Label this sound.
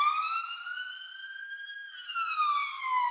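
police siren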